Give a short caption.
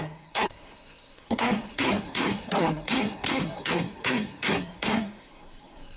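Hammer striking a wooden post. A few scattered knocks come first.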